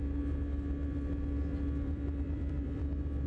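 Cabin noise of an easyJet Airbus A320-family airliner climbing out just after take-off: the jet engines at climb thrust make a loud, steady drone with a held humming tone.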